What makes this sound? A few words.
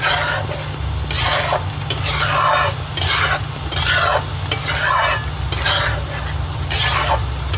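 stirring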